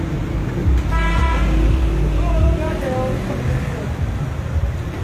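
Street traffic close by: a vehicle engine runs with a low rumble, loudest in the first few seconds. A horn sounds once for about a second, starting about a second in.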